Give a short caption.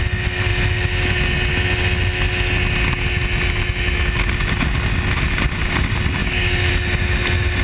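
Ultralight airplane's engine and propeller running steadily in cruise flight, a constant drone with a steady tone, mixed with heavy wind rush in the open cockpit.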